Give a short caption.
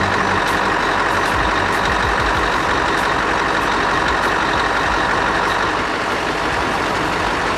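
Scania R500's V8 diesel engine running while it drives the hydraulic loader crane, a steady dense machine sound.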